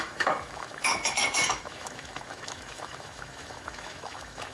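A glass bowl clinks sharply four or five times in quick succession about a second in, as langostino lobster is emptied from it into a pot of boiling gumbo. Steady bubbling of the gumbo runs underneath.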